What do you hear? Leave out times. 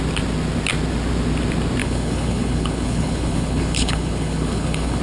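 Scattered light clicks and taps of 3D-printed plastic gear-cube parts being handled and fitted together.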